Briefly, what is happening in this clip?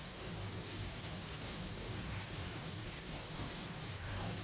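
Steady high-pitched insect chorus, a continuous even drone that never lets up.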